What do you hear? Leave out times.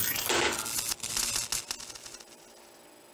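Pool balls running out a cut shot.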